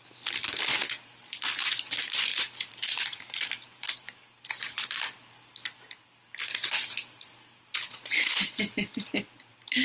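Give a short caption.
A large folded paper instruction leaflet rustling and crinkling as it is handled and folded, in a long run of short, sharp crackles.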